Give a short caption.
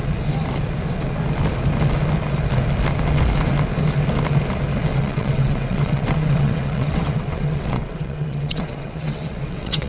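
Riding noise of a bicycle on a city street, heard through a camera fixed to the bike.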